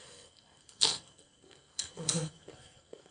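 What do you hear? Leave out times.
Close-up eating sounds of chewing and lip-smacking on cooked chicken leg pieces, with meat being torn off the bone by hand.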